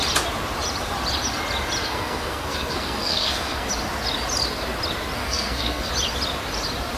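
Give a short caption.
Small birds chirping steadily over a low, steady rumble.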